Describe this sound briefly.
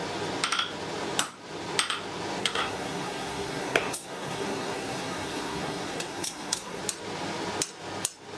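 Blacksmith's hand hammer striking a red-hot iron bar on an anvil in runs of quick blows.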